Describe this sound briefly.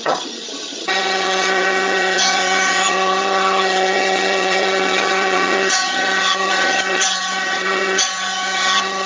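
A few knocks.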